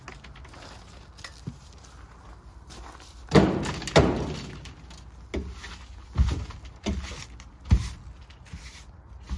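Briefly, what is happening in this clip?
Repeated knocks and thunks, about a dozen, as a long-handled tool is rammed down into the inside of a 1957 Plymouth station wagon's steel tailgate to knock loose its stuck, locked latch mechanism.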